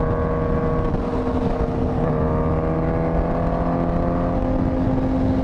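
Kawasaki Ninja H2's supercharged inline-four, fitted with a Competition Werkes exhaust, running at a steady freeway cruise, its note creeping slightly up in pitch after about two seconds. Heard from the rider's seat over road and wind noise.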